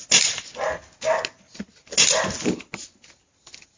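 German shepherd barking: two loud barks about two seconds apart, with quieter sounds between them.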